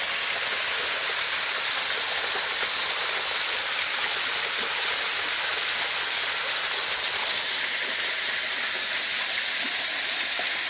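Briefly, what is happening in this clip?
Small waterfall pouring over a rock ledge edged with ice and icicles and splashing into a pool below. It makes a steady, even hiss of falling water that does not change.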